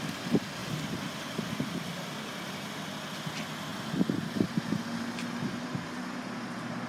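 Steady outdoor background hum of a car lot, with a low vehicle engine hum and a few soft knocks. A faint steady tone joins in over the second half.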